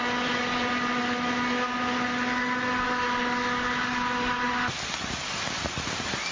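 A steady motor hum with a whining tone over a hiss, which cuts off abruptly about four and a half seconds in. A windstorm's rushing noise with rain and a few knocks takes its place.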